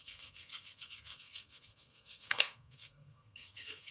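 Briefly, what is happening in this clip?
Paintbrush bristles sweeping dust off an HP ScanJet G3110 scanner's circuit board: rapid, scratchy brushing strokes, stopping and starting.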